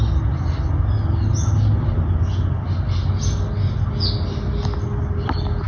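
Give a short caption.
GEC CS/78/Q 1400mm ceiling fan running.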